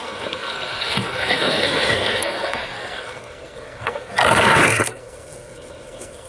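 RC rock crawler's electric drive motor and gears whirring as the truck climbs over rocks, swelling then fading, followed about two-thirds of the way through by a loud, brief rustle of foliage brushing against the microphone.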